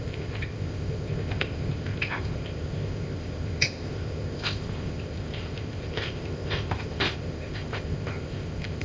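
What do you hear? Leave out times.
A person chewing close to the microphone: soft, wet mouth clicks and smacks, scattered and irregular, with a few sharper clicks, over a steady low hum.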